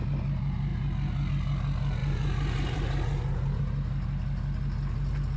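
Ford 6.7 Powerstroke turbo-diesel V8 running at idle with a steady, pulsing low rumble as the truck creeps along. A softer hiss swells and fades about halfway through.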